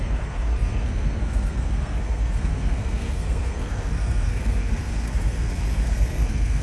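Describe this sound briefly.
Outdoor city ambience: a steady, deep rumble that rises and falls a little, with no distinct events standing out.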